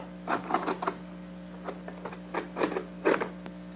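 Folding utility knife scraping and slicing through packing tape on a cardboard box in short, irregular strokes, with a sharp click near the end, over a steady low hum.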